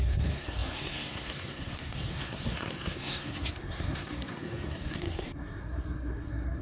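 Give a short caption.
Wet bok choy rustling and dripping as it is handled and laid into a metal pot, with scattered small clicks.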